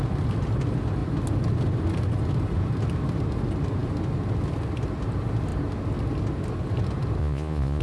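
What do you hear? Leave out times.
Steady road noise heard from inside a moving car's cabin: a low rumble of tyres and engine at motorway speed, with a few faint clicks.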